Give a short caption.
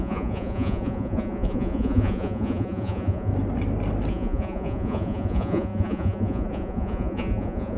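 A person chewing and biting into whole fried chicken, with wet mouth sounds and small clicks over a steady low hum.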